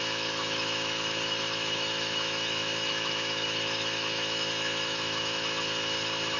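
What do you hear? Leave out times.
Pressure washer running steadily: a constant machine hum with a hiss over it, holding one pitch and level throughout.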